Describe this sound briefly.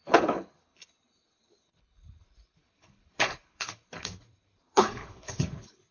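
Old wooden boards being wrenched off a shed wall and thrown down.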